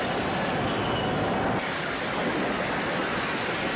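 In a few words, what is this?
fire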